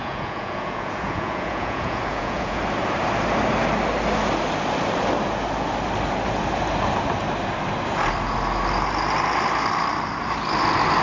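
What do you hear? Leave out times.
Diesel bus engines and road traffic: buses running and pulling past in the street.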